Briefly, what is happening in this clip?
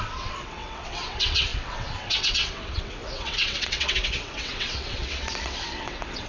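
A bird chirping over and over.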